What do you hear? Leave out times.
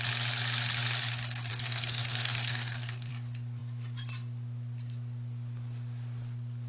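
Electric sewing machine stitching a quilt seam in two long runs with a pause between, a fast, even run of stitches. Each run trails off rather than stopping dead: the machine rolls on for a few more stitches after the pedal is lifted.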